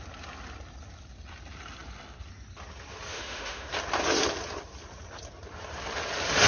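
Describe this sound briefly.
Large plastic sheeting rustling and crinkling as it is handled and pulled off mud ovens, with short pauses.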